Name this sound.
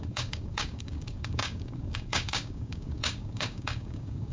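fireplace fire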